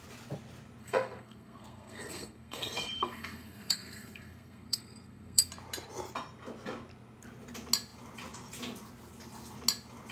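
A metal spoon clinking and tapping against a ceramic bowl while eating from it: a handful of sharp clinks spread out, a few ringing briefly.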